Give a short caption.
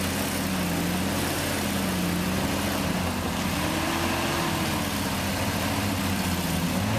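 Engine of a lifted 1985 Toyota 4x4 pickup crawling up a steep mud slope under load.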